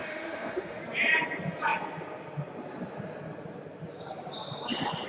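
Hall ambience of a longsword fencing bout: indistinct voices echo in a large sports hall, with a few short clashes and rings of the swords about one and a half seconds in and again near the end.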